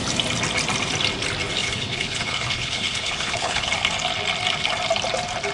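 Liquid stock poured in a steady stream from a carton into a metal cooking pot, splashing into the pot as it fills.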